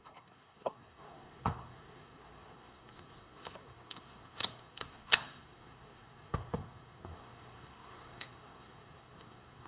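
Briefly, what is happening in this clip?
Screwdriver and small metal parts clicking and scraping against a Honda CX500's pair of metal carburetor bodies during assembly.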